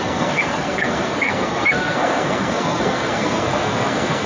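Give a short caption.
Steady wash of sea surf on a beach.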